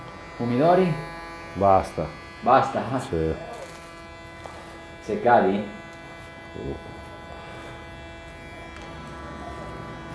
Via Palestro, Massa MS - Il barbiere
Mentre taglia i capelli a un suo cliente storico, Giovanni, il barbiere della borgata, racconta i meccanismi economici della concorrenza dei barbieri cinesi. Preso dal discorso si distrae, e taglia la basette allo storico cliente, che desiderava invece lasciarle lunghe.